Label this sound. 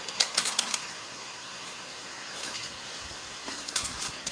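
toy cars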